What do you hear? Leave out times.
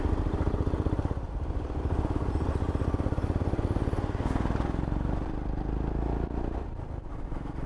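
Royal Enfield Himalayan 411 cc single-cylinder engine, fitted with an aftermarket exhaust, running steadily under way, with wind noise over it.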